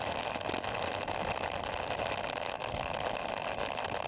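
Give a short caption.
Longboard wheels rolling over road asphalt, a loud steady rumble close to the board with small clicks from cracks and grit in the surface.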